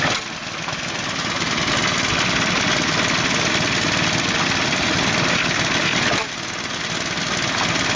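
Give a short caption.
Several small vintage stationary engines running together in a steady mechanical clatter.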